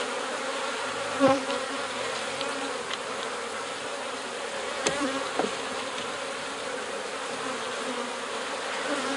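Honeybees buzzing in a steady hum around an opened hive during a frame inspection, with a few light knocks about a second in and again around four and a half seconds in.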